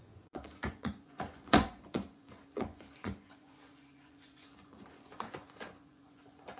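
A cat biting and mouthing at the edge of a bag of granules: a quick run of sharp crackles and crunches, the loudest about one and a half seconds in, then sparser, softer ones later, over a faint steady hum.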